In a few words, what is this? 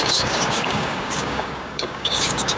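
fishing pole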